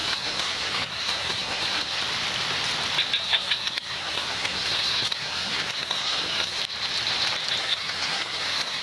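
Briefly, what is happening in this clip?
Steady rain.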